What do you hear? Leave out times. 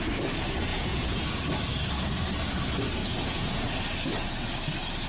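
Steam locomotive running light past at low speed: steam hissing over a low rumble and a regular run of sharp clicks from the wheels.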